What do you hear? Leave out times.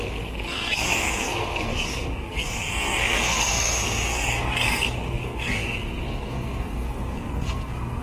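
Xray T3 1/10 electric RC touring car driving laps on block paving. Its Novak 13.5-turn brushless motor whines, swelling and fading several times as the car speeds up and passes, over a steady low rumble.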